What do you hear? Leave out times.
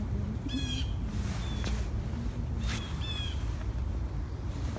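Birds calling outdoors.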